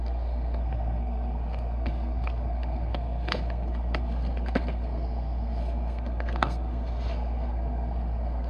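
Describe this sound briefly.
Steady low hum with a few scattered light clicks and taps of handling as a plastic blister pack of glue sticks is moved about in the hand.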